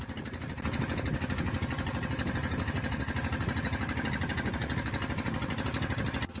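Small fishing boat's engine running steadily under way, a fast, even chug of firing pulses.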